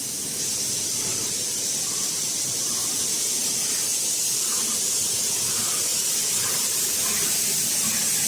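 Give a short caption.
PE flake pelletizing and extrusion line running.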